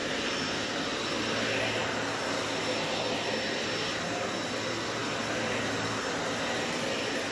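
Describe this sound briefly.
Dyson upright vacuum cleaner running steadily while it is pushed over carpet.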